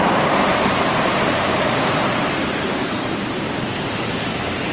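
Street traffic noise: a car driving past close by, its noise fading over the first few seconds into a steady hum of traffic.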